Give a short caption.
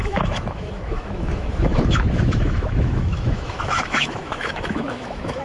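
Wind buffeting the microphone over indistinct voices aboard a sailing catamaran.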